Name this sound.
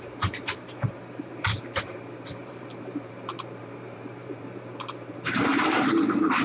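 computer keyboard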